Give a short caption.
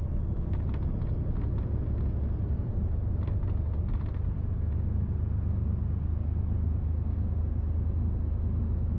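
Inside a moving city bus: a steady low rumble of engine and road.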